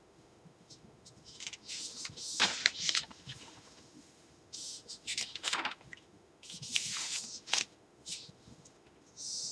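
Sheets of paper rustling in several short, irregular bursts as pages of a writing pad are turned over to a fresh page.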